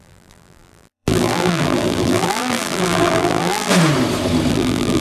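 Motorcycle engine revved three times in quick succession, the pitch climbing and dropping back each time, then settling to a steady idle. It starts abruptly about a second in, after faint room tone.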